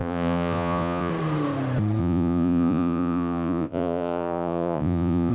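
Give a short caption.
Rally car engines revving hard under acceleration, the pitch climbing through each gear and dropping sharply at a shift. The sound cuts off abruptly a few times as one car's run is spliced to the next.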